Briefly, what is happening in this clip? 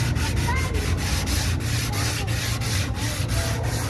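Dry hand-sanding of body filler on a car door.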